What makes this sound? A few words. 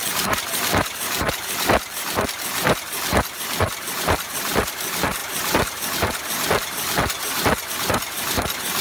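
paper cup machine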